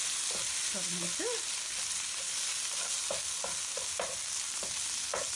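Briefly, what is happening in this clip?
Green tomato and coconut thoran frying in a pan with a steady sizzle, while a wooden spatula stirs it, scraping and tapping against the pan now and then.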